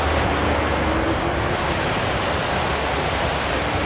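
Vehicles driving through standing floodwater on a road: a steady rushing wash of water thrown up by the tyres, with a faint engine hum underneath.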